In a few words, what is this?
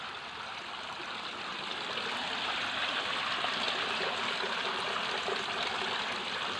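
pouring water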